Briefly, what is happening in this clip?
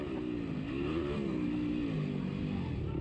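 Motocross motorcycle engines revving hard on a dirt track. The pitch rises and falls over and over as the bikes accelerate, shift and back off, and at times two engines are heard at once.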